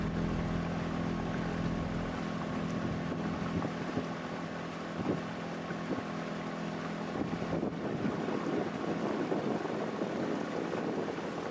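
A boat engine runs with a steady hum over the rush of water and wind on the microphone. The engine hum fades about seven seconds in, leaving the wash of water and the wind.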